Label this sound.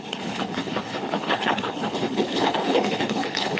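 cat claws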